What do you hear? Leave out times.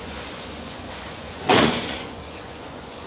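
Hand-tool work on a small-block Chevy 327 cylinder head while a Heli-Coil thread insert is wound into a bolt hole.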